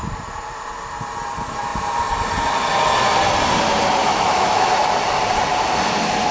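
Newag Impuls electric multiple unit passing close at speed. A rush of wheels on rail and air builds to its loudest a few seconds in, with a whine from the traction drive that slides down in pitch as the train goes by.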